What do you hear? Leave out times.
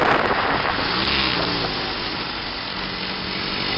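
Heavy wind buffeting and road noise on a camera mounted outside a fast-moving car.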